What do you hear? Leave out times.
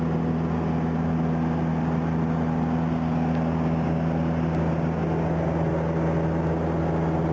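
Small single-engine light airplane's engine and propeller droning steadily in flight, heard from inside the cabin, with an unchanging pitch and level.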